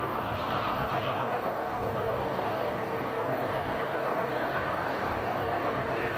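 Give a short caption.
Diesel-electric locomotives GWA 2207 and streamliner GM37 hauling a rail train at low speed as it approaches, their engines giving a steady drone that holds level.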